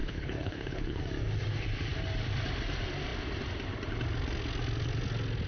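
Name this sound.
model aircraft engine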